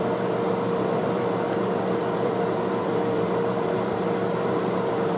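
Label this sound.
machine hum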